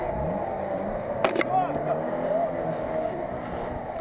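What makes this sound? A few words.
car engine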